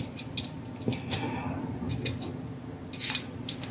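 Light, scattered metal clicks and ticks as a small square block is fitted onto the lever inside an aluminium hydraulic pump case, over a steady low hum.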